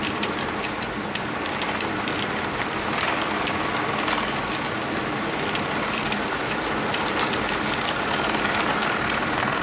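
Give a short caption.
HO scale model train running along the track: a steady electric motor hum and whine, with fine rapid clicking of the wheels over the rail joints.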